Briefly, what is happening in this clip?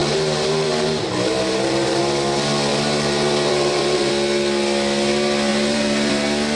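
Pro stock 4x4 pulling truck's engine running at high revs under load during a pull.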